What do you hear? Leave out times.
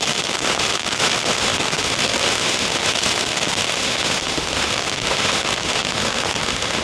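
Light rain falling on an umbrella overhead: many irregular, sharp drop taps over a steady hiss of rain.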